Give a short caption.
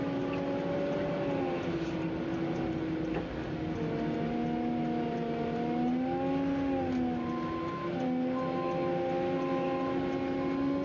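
Caterpillar 906M compact wheel loader running under load while plowing snow. Its engine and drive whine in a pitch that rises and falls several times as it works.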